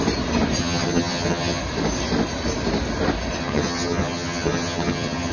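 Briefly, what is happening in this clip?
Freight cars of a CSX train passing at speed over a road crossing: a steady rumble and clatter of steel wheels on the rails.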